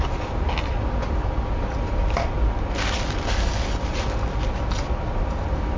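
A man chewing a mouthful of chicken Big Mac, soft wet mouth noises over a steady low room hum, with one sharp click about two and a half seconds in and a short crackle just after.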